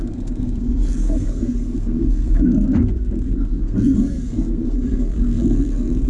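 Outboard motor running steadily at low trolling speed, with a high hiss that swells and fades every couple of seconds.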